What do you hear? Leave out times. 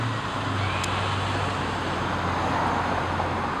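A car engine idling steadily over a steady outdoor hiss of traffic and wind.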